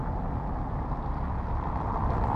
On the corner of Eyre Place and Eyre Crescent, Edinburgh, Edinburgh, UK - Cobblestones and Clock
Walking around Edinburgh I noticed the partciular sound produced by vehicles driving over the cobblestones, and the noise of the rubber on the tyres. I stopped to record this sound, and towards the end of the recording, very nicely, a clock in a house on the corner struck 12. It is very faint, but I love that now I know - through listening - that the household on the corner has a beautiful clock that sometimes makes a duet with the traffic sounding on the cobblestones.